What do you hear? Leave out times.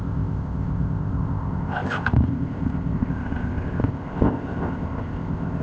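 Adventure motorcycle engine running under way, its pitch rising and falling with throttle and gear changes.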